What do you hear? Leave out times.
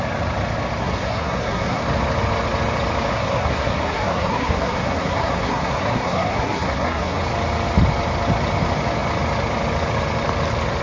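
DAF CF440 tractor unit's Paccar 440 bhp Euro 6 diesel engine idling steadily.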